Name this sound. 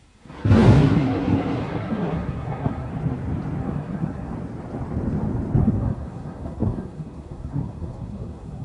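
thunder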